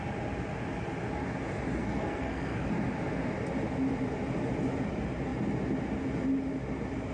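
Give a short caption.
Tokyo Metro 05 series subway train running at speed through a tunnel, heard from inside the car.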